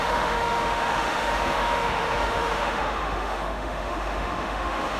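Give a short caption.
Mitsubishi L200 pickup's engine revving as it drives and turns through deep snow, its pitch rising and falling with the throttle.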